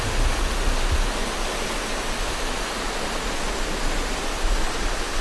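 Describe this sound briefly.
Steady rushing of a mountain creek's white water in the canyon below.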